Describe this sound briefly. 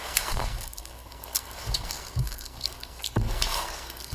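Close-miked chewing of quiche, with a metal fork clicking and scraping against a glass baking dish.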